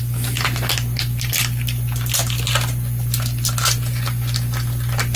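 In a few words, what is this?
parts handling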